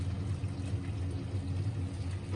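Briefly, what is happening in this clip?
Steady hum of a kitchen range hood fan running over a gas hob, with crucian carp sizzling in oil in a wok and faint ticks and crackles.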